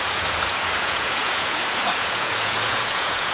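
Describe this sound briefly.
Shallow river riffle running steadily, an even hiss of flowing water.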